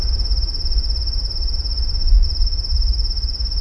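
Crickets trilling in one steady, unbroken high-pitched chirr, with a faint low hum underneath.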